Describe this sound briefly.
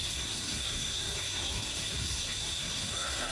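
Miele Supertronic front-loading washing machine mid-wash: the drum turning and wet laundry sloshing and splashing in the water, with a steady low hum and an occasional soft thump.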